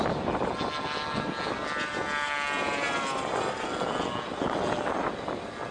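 Radio-controlled model warbird's propeller engine flying past. Its droning note rises and then falls in pitch between about one and three and a half seconds in, over a steady rushing noise.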